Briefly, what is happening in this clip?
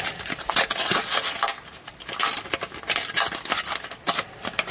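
Tissue-foil paper crinkling and crackling under the fingers as it is folded and pressed into shape. The crackles come irregularly, with brief quieter pauses.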